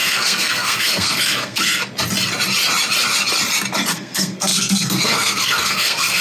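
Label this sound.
stirring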